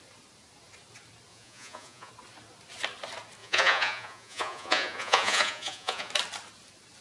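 A page of a spiral-bound sketchbook turned by hand: after a quiet start, stiff ink-covered paper rustles in a quick run of sharp swishes for about three seconds, loudest near the middle.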